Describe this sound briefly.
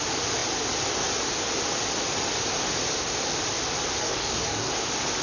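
Steady rush of sea water churned along the hull and into the wake of a cruise ship under way, an even hiss that does not change.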